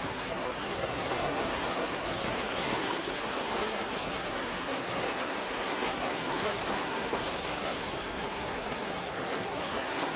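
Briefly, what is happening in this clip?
Steady rush of wind and breaking surf, with a few brief louder surges of water.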